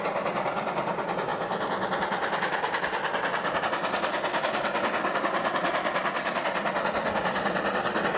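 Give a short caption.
A GWR Manor-class two-cylinder 4-6-0 steam locomotive, 7828 Odney Manor, works a passenger train uphill, its exhaust and running noise growing steadily louder as it approaches.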